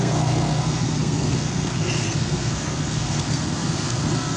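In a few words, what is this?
motorbike engine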